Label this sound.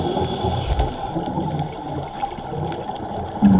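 water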